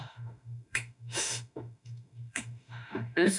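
A few sharp clicks and short rustles from someone moving about close to the phone, over a faint low hum that pulses two or three times a second.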